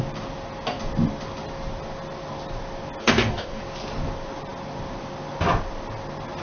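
A handful of short knocks and clunks as a slotted spoon strikes a cooking pot and a plastic bowl while meatballs are scooped from the hot water into cold water. The loudest knock comes about three and a half seconds in, another about five and a half seconds in, over a faint steady hum.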